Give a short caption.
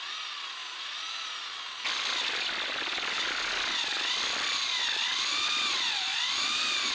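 Electric hand drill boring into the welded-up aluminium oil drain bolt boss of a motorcycle crankcase to make the hole for a new thread.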